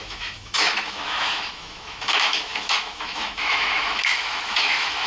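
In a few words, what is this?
room activity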